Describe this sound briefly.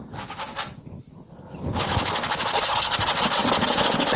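Stiff paintbrush scrubbing oil paint onto a stretched canvas.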